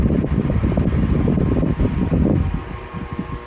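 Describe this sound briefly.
Steady hum of an electric fan.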